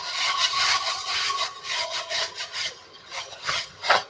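Quick, uneven rasping strokes, something being scraped or rubbed back and forth several times a second, thinning out toward the end.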